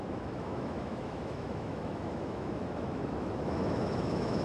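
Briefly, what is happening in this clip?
Mountain bike rolling along a gravel path, a steady rush of tyre crunch and wind on the microphone.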